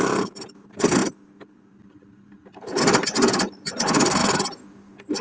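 Electric sewing machine stitching in five short runs, stopping and starting, each run a fast patter of needle strokes; the first two are brief, the last three longer.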